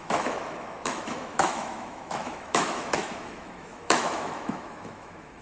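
Beach tennis paddles striking the ball in a rally: about nine sharp pops over some five seconds, each ringing on in the echo of a large hall.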